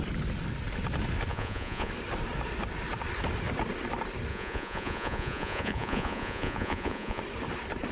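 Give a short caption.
Mountain bike descending a rough dirt trail.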